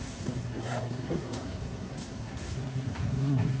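Small-restaurant ambience: other diners talking in the background under a steady low hum, with a few short, light clinks of tableware.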